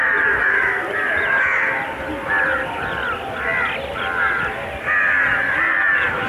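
A large flock of birds calling together as it gathers at its evening roost: a dense, unbroken chorus of many overlapping harsh calls that swells and eases in loudness.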